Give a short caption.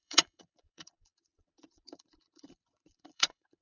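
A scattered run of small, sharp metal clicks and clinks: steel C-clamps with sliding T-bar handles being loosened and taken off a wooden block on a workbench.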